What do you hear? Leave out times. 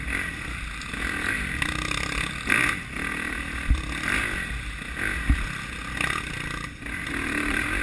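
Dirt bike engine revving up and down as it rides a rough wooded trail, heard close from a camera mounted on the bike. Sharp knocks from the bike jolting over the ground come through now and then.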